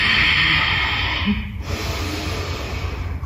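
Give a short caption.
A woman breathing slowly and audibly in long breaths in and out, the first breath the loudest.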